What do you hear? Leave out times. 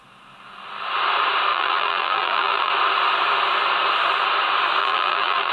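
CB radio receiver hissing with steady static after a station stops transmitting.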